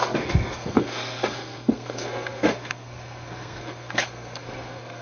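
Camera handling noise, with scattered clicks, rustles and knocks as the camera is swung around, over a steady low hum in a basement boiler room.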